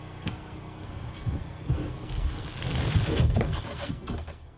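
Sheets of OSB board scraping and knocking against each other as one is pulled from a leaning stack and handled, with the loudest rough scrape about two and a half to three and a half seconds in.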